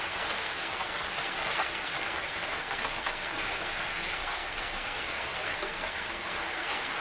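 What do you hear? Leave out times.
Steady rain falling, an even dense patter of drops, with now and then a single sharper drop striking close by.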